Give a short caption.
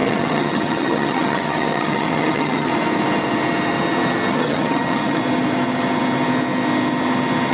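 Helicopter in flight heard from inside its cabin: the engine and rotor running steadily in a loud, unbroken drone with several steady tones over it.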